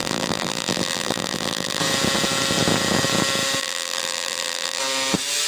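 Electric hammer drill boring into a concrete wall, most likely a hole for an expansion bolt. The motor whines steadily under rapid hammering. The pitch drops as the drill stops near the end.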